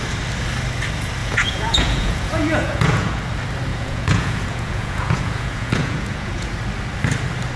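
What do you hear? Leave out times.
A basketball being dribbled on a concrete court.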